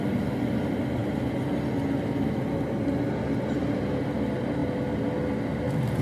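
Jet airliner heard from inside the cabin during the landing roll: a loud, steady roar of the engines and rushing air as it runs along the runway.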